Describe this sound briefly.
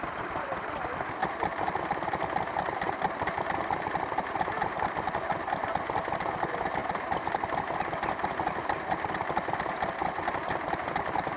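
Small vintage stationary engines running together with a fast, regular beat.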